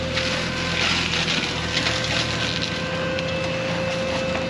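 Cattle feed poured from a bag into a galvanised steel trough, a steady rattling hiss that swells as the bag is tipped. Under it is the steady hum of a tractor-mounted hedge cutter working.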